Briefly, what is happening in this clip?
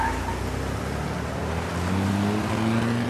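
A Jeep Wrangler's engine accelerating hard, its pitch rising steadily.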